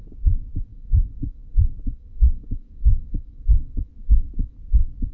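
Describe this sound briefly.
A woman's heartbeat at rest before sleep, a steady, regular run of low lub-dub thumps.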